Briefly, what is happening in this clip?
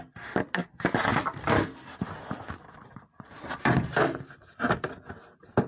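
Handling noise: irregular knocks, scrapes and rubbing as the plastic top cover of a copier's scanner is worked into place and the phone is jostled.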